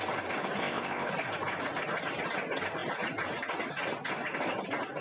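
Audience of children applauding: dense, steady clapping from many hands.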